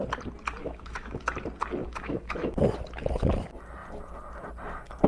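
French bulldogs licking and lapping food from small ceramic bowls: a quick run of wet smacking clicks, loudest about three seconds in and then easing off, with one sharp knock near the end.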